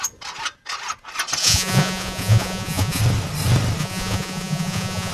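Car engine starting: a few short bursts of cranking, then it catches about a second in, revs up several times and settles to a steady idle.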